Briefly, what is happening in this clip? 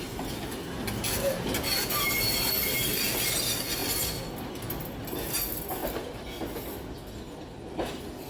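Tram passing close on curved track, its steel wheels squealing against the rails.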